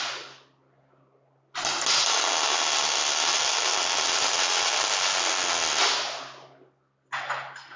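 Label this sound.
welder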